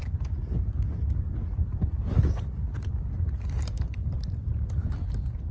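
Wood campfire crackling with irregular small pops over a steady low rumble, with one louder crunch about two seconds in.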